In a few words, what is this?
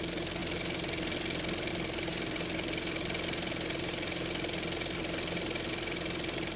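motor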